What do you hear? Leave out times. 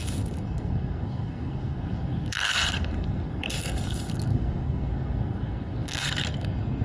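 Scattered sharp clicks and light clinks of small hard objects being handled while making pour-over coffee, about a dozen at irregular intervals over a steady low hum.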